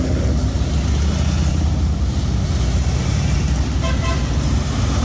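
Motorcycle engines rumbling steadily as a procession of bikes rides slowly past, with a short double horn beep about four seconds in.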